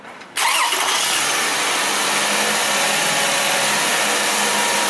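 2008 Toyota Sienna's 3.5-litre V6 started with the key: it cranks briefly and catches about half a second in. It then runs steadily at idle, heard up close in the open engine bay.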